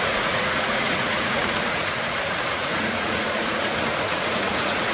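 Model trains running on a tabletop layout: a steady noise of wheels rolling on the track as a freight train passes close by.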